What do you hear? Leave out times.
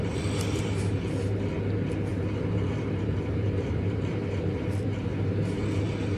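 Steady low background hum, unchanging throughout, with a few faint ticks.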